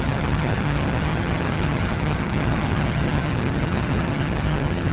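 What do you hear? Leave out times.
Waterfall rushing.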